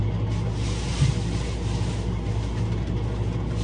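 Chicken thighs and vegetables sizzling in a steaming skillet, a steady hiss, over a steady low electrical hum.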